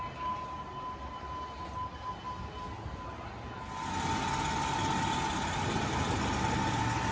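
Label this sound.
fire engine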